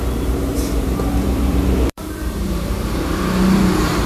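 Steady low background rumble with a faint hum, cut to silence for an instant about two seconds in at an edit.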